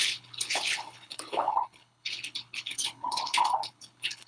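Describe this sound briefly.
A plastic zip-top bag rustling and crinkling as it is handled, in irregular bursts.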